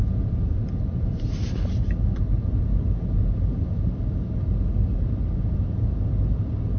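Low steady rumble of traffic heard from inside the cabin of an electric car standing at a red light, with a brief hiss about a second in.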